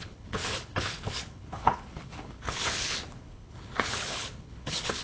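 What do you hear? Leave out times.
A hand rubbing dried salt crystals off a salt-textured watercolor page.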